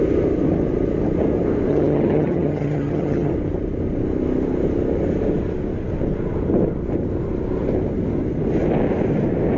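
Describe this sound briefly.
Wind rushing over the microphone of a camera on a moving motorbike, with the bike's engine and road noise underneath.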